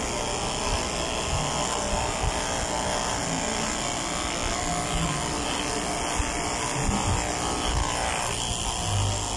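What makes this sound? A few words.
hair clippers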